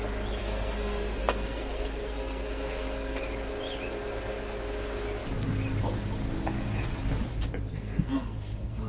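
Cable car station machinery humming steadily, heard from inside a gondola cabin. About five seconds in, the hum gives way to a lower rumble with scattered clicks and knocks.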